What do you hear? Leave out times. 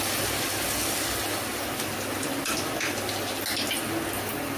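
Banana appam batter frying in hot sunflower oil in a metal kadai: a steady sizzle, with a few sharp clinks of a metal spoon against the pan.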